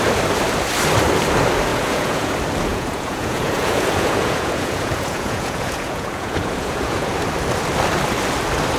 井垵海堤, Magong City - the waves
On the coast, Clipping block
Zoom H6 + Rode NT4